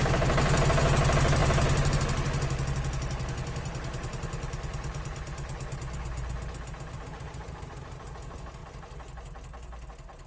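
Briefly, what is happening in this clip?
A tractor engine running.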